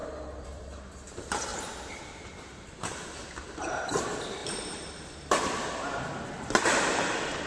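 Badminton rally: sharp cracks of racket strings hitting the shuttlecock, four in all about one and a half to two and a half seconds apart, each ringing on in a large echoing hall.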